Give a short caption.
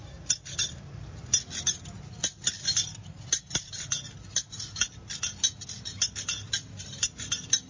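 A steel cleaver-knife shaving the hard rind off sugarcane stalks.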